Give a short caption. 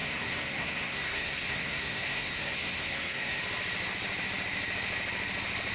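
Band sawmill running steadily, the blade cutting through kenanga wood over the machine's hum.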